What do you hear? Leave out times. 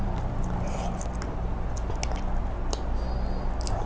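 Close-up chewing and wet mouth clicks of someone eating chicken biryani by hand, over a steady low hum.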